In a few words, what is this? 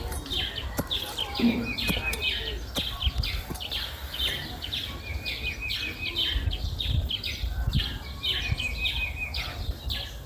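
birds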